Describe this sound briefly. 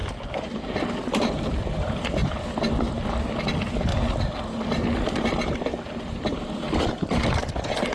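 Mountain bike ridden fast over a dirt singletrack: a continuous rumble of tyres on dirt, with the bike rattling and many sharp knocks as it goes over bumps and roots.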